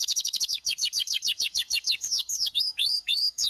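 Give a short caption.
Domestic canary singing without pause: long rapid trills of repeated notes, many of them quick downward sweeps.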